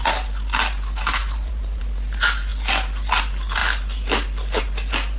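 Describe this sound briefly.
Hard ice being bitten and crunched off a large block, a quick, uneven series of sharp cracks and crunches, over a steady low hum.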